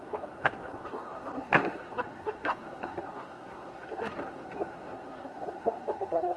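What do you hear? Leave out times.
Backyard chickens clucking, with scattered sharp clicks and knocks from the coop's wooden door and latch being handled and opened.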